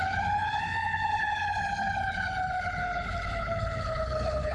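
Fire truck siren winding up to a peak about a second in, then slowly winding down in one long falling wail, with the truck's engine running low underneath.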